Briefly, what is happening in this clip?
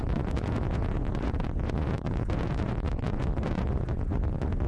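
Strong wind buffeting the microphone, a loud, continuous low rush with constant crackling where it overloads the recording.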